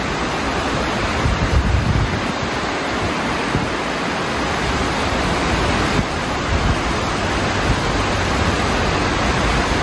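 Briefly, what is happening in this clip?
Steady rushing of a swollen stream in flood, fast brown floodwater churning past bridge pillars.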